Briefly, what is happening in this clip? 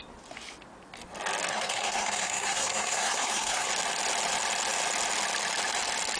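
Singer Featherweight 222K electric sewing machine: a few light clicks.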